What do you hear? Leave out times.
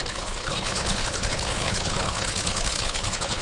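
Supercharged nitromethane-burning Hemi V8 of a Top Fuel dragster or Funny Car idling, a loud, steady, rapid crackling rattle over a low engine drone.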